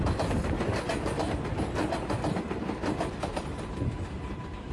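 New York City subway train pulling into a station, its wheels clacking rapidly over the rail joints and easing off as it slows. A faint steady squeal joins in during the second half.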